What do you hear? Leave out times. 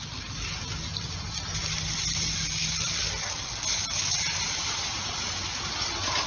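Skewered intestine pieces sizzling on a wire grill over hot coals as they are brushed with basting liquid, a soft steady hiss over a low hum.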